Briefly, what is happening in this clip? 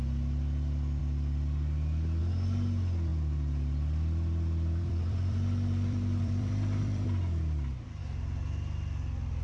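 Jeep Wrangler JK rock crawler's engine running under load, revved up and eased off several times as the Jeep tries to climb a steep rock ledge.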